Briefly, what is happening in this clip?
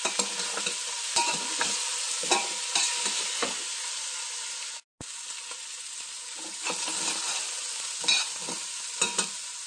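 Beef bones and meat searing in a pot: a steady sizzle, with scattered knocks and clinks as the pieces are moved and turned against the pot.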